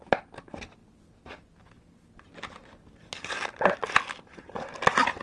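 Paperboard packaging of a trading-card box being torn open by hand. First come a few small crackles and clicks, then two louder, longer rips near the end.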